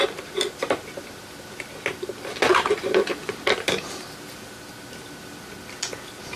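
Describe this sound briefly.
Irregular light clicks, taps and clatter of small hard objects handled on a repair bench: tools and phone parts being picked up and set down. A faint steady high tone runs underneath.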